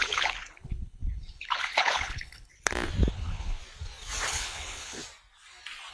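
Pond water sloshing and splashing around a person's legs as they wade slowly through the shallows, a slosh roughly every second.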